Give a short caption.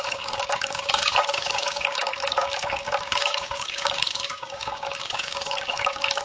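A thin stream of tap water trickling into a ceramic bowl while a white Java sparrow splashes and flutters in it, bathing. A steady tone runs under the water noise.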